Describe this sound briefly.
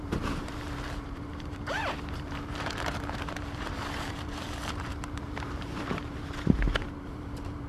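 Boots crunching on snow and the rustle and crinkle of paper and gear being handled, in irregular bursts, over a faint steady hum.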